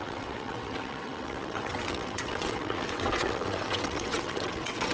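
Chili crab simmering and bubbling in a stainless steel pot. From about two seconds in, a wooden spoon stirs it, and crab shells knock and clatter against the pot.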